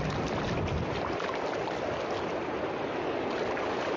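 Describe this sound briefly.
Surf breaking and washing up a beach, with wind on the microphone.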